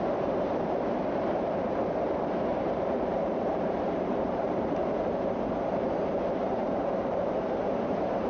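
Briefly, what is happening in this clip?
Passenger train crossing a steel truss railway high bridge.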